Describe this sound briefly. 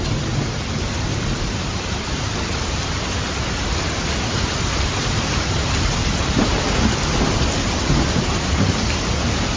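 Thunderstorm: rumbling peals of thunder over steady rain.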